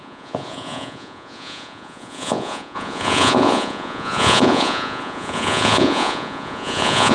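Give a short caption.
Knife chopping food on a cutting board.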